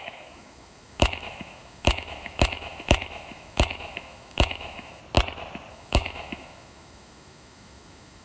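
Beretta Model 71 .22 LR semi-automatic pistol fired through an AWC Archangel II suppressor: a string of about nine muffled shots, roughly one every three-quarters of a second, each a sharp crack with a brief echo, stopping about five and a half seconds in.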